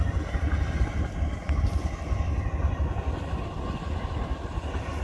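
An RGE-20 diesel-electric locomotive standing and idling at a distance: a steady low rumble with a faint hum of higher tones above it.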